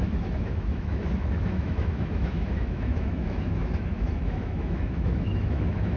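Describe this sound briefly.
Freight train cars rolling past in a steady, loud low rumble.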